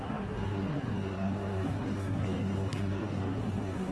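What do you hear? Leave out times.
Steady low hum of an indoor speed-skating rink hall, with a few faint ticks and scrapes.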